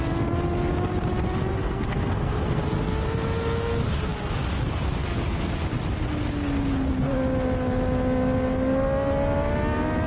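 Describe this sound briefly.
Formula 2 racing sidecar outfit's engine heard onboard at racing speed, its pitch climbing as it accelerates and falling as it slows for corners.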